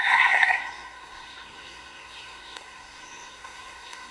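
The end of a rooster's crow, which stops about a second in, followed by quiet outdoor background with a faint click near the middle.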